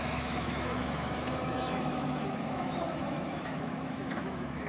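Hyundai tracked excavator's diesel engine running steadily as it digs, with one short knock near the end.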